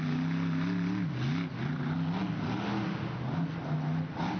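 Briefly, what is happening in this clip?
Monster truck engine revving hard, its pitch climbing and dropping again and again as the throttle is worked.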